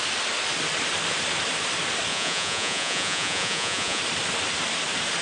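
Steady, loud rush of a small waterfall cascading over rocks into a stream.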